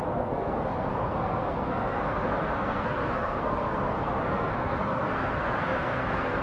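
Steady rush of wind, an even noise with no distinct events.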